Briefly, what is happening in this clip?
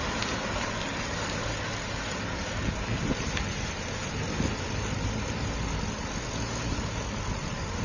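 City street traffic: cars and other motor vehicles going by, with a steady rush of road noise and a low engine rumble that swells and fades.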